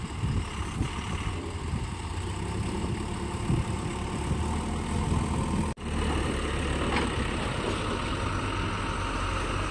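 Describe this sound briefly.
Heavy diesel engines of a JCB 3DX backhoe loader and a Tata tipper truck running with a steady low drone.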